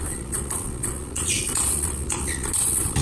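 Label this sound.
table tennis ball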